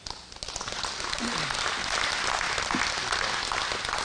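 Audience applauding. The clapping starts a fraction of a second in and builds within the first second to a steady patter of many hands, with single claps standing out.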